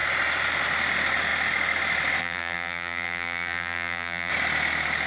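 Farm tractor's diesel engine running steadily as it drives a rotary tiller through wet mud.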